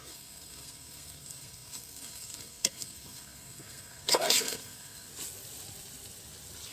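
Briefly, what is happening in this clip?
Sliced onions frying and sizzling in coconut oil in a metal pot, with a metal spoon scraping and clicking against the pot as they are stirred; the onions are nearly sautéed soft.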